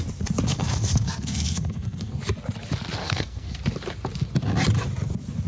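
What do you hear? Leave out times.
Cardboard box of a Blu-ray player being handled and opened by hand: flaps pulled back and packaging shifted, giving a run of knocks, scrapes and rustles over a steady low rumble.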